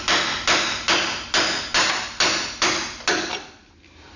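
Hand hammer striking a steel chisel against the riveted rear spring hanger bracket on a 1996 Ford F-150 frame, cutting off the rivet heads to free the old hanger. About ten sharp blows come at roughly two and a half a second, each ringing briefly, and they stop about three and a half seconds in.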